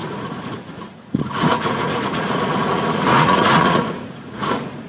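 1990 Cadillac's engine being cranked in a hard cold start, with a sudden louder spell from about a second in that fades out near the end. The owner blames the trouble starting on a badly faulty idle air control.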